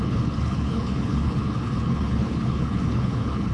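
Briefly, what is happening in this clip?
Diesel engines of Caterpillar hydraulic excavators running steadily under working load, a low rumble.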